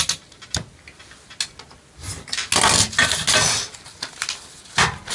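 Sharp clicks and clatter of a plastic ruler and a snap-off utility knife handled on a glass-topped table, with a denser scraping rustle of paper and ruler around the middle.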